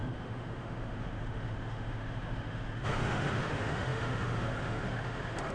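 A vehicle engine running steadily with a low hum. About three seconds in, a louder rush of noise joins it.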